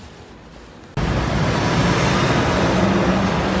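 Road traffic on a city street: a steady rush and rumble of passing vehicles that starts abruptly about a second in, after a quiet moment.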